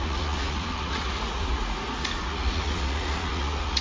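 Steady room noise, a low hum under an even hiss, with a couple of faint clicks.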